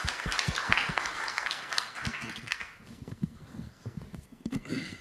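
Audience applauding, the clapping dying away about three seconds in, followed by a few faint knocks.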